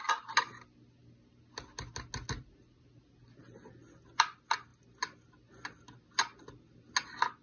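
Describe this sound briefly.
Hands handling a small plastic magic-trick box and its string: irregular light clicks, taps and scrapes, with a couple of dull thumps, over a faint steady low hum.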